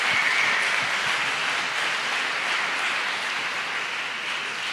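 Audience applauding, a steady patter of many hands that fades away near the end.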